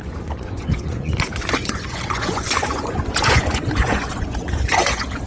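Labrador retriever wading into a shallow, muddy pond, with water splashing and sloshing irregularly around its legs.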